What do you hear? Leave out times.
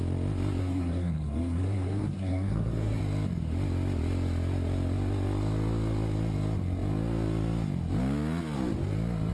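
2006 Honda CRF 250X dirt bike's single-cylinder four-stroke engine revving under load on a trail climb, its pitch rising and falling over and over with the throttle.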